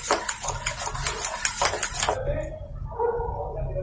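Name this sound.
spoon in bowl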